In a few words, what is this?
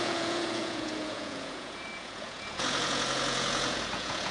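backhoe loader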